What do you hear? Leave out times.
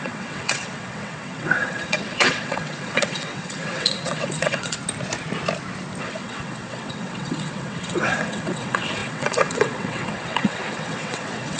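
Great Dane puppies playing, with jingling like collar tags and sharp clicks.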